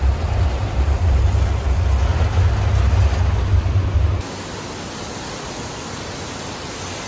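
Heavy downpour heard from inside a moving van, a loud rushing hiss of rain on the vehicle with a deep rumble underneath. About four seconds in it cuts to a steady hiss of heavy rain falling in the open.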